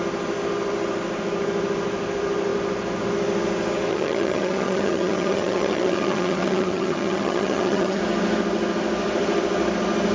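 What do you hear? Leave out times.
Hwacheon Hi-Tech 200A CNC lathe running with its spindle and chuck turning: a steady hum with a whine.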